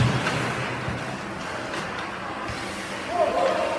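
Ice hockey rink game noise: a single loud thud with a low ringing just after the start, then the steady din of the arena, with a shout about three seconds in.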